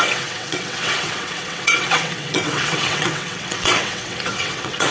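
Steel spoon stirring chicken in an aluminium pot, scraping and clinking against the metal a few times over a steady frying sizzle. The pot is uncovered while the chicken's own water cooks off.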